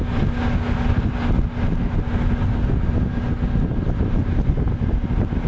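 Heavy wind rumble buffeting the microphone over a hi-rail pickup truck idling on the track. A steady low hum runs under the rumble and drops out about three and a half seconds in.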